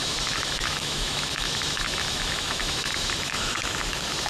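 Light rain: irregular sharp raindrop ticks close by over a faint steady hiss.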